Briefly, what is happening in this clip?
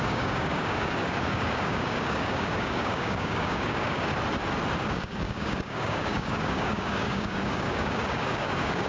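Loud, steady rush of wind and propeller noise picked up by the onboard camera of an FPV Raptor, a small electric pusher-prop RC plane, in flight.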